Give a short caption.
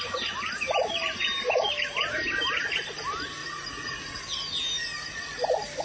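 Wild birds calling.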